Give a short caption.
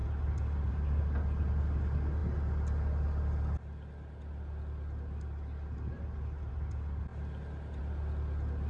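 Narrowboat diesel engine running steadily under way, a low even drone.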